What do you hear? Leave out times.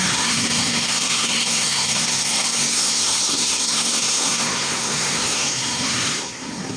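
Off-road 4x4's engine revving hard as it climbs a steep dirt slope out of a riverbed.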